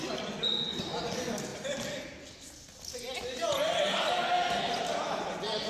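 A group of students calling and chattering over one another in an echoing sports hall, with the thuds of feet on the floor. The voices dip briefly a little before halfway, then come back louder.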